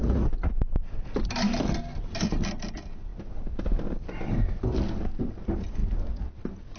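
Close handling noise as hands unhook a rainbow trout in a landing net: rustling and rubbing, with irregular knocks and clicks, and a heavy low rumble from sleeves and hands brushing near the microphone.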